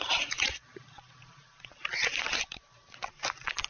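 Three short bursts of crackly clicking: one at the start, one about two seconds in and one near the end, over a faint hum.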